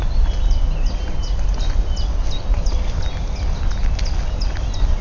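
Footsteps on a woodland path, with small birds singing a quick series of short high chirps throughout, over a low rumble.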